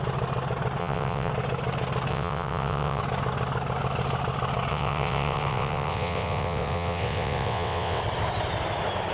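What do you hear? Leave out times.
Class 50 diesel locomotive's English Electric V16 engine growing louder as it approaches under power.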